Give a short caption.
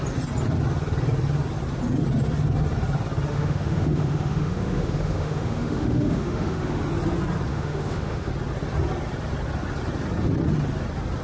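Motorcycle engine running at low speed while crawling through dense traffic, its drone rising briefly several times as the throttle is opened.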